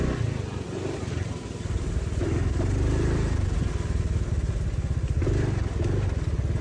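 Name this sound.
motorcycle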